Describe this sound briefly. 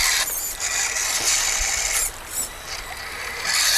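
Losi Mini Rock Crawler's small brushed electric motor and geared drivetrain whining and grinding in short bursts, stopping and starting again and again as the throttle is worked while it crawls over rocks.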